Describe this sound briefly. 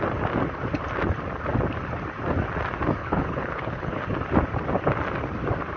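Wind rushing over the microphone of a camera riding along on a bicycle, a steady rumbling hiss thick with crackles from the buffeting and road vibration.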